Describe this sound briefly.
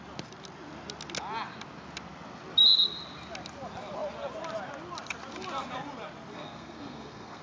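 Players shouting during a five-a-side football match, with scattered sharp thuds of the ball being kicked.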